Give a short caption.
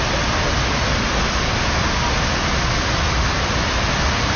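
Steady rushing of water cascading down the walls of the 9/11 Memorial reflecting pool, a large man-made waterfall.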